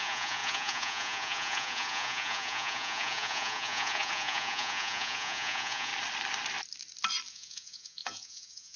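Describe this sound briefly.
A pot of budae jjigae (Korean army stew) boiling hard in red broth, a dense bubbling and sizzling crackle.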